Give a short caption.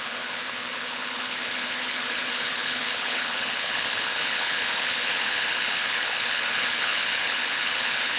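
Large Sanzen band sawmill running steadily, a high rushing machine noise over a faint low hum, as the carriage feeds a monkeypod slab toward the blade.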